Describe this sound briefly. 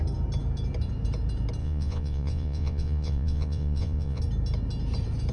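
Steady low rumble of a car idling, heard from inside the cabin, with the railroad crossing's warning bell faintly ringing in rapid, even strikes.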